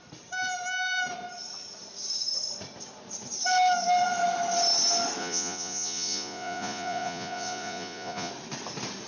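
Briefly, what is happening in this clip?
Train horns sounding in several blasts.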